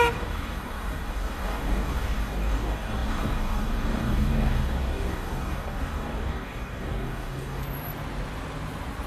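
A car horn toots once, for about half a second, near the start. Steady road-traffic noise with low engine rumble follows.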